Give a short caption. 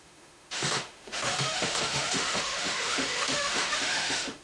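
A small screw being driven into the drawer bottom to fix the securing strap.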